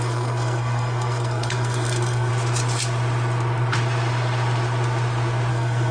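Crepe batter sizzling faintly in a hot oiled nonstick frying pan, with a few light clicks of a spoon and spatula against the pan, over a steady low hum.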